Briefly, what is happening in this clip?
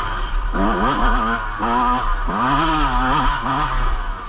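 Yamaha YZ125's single-cylinder two-stroke engine under riding load.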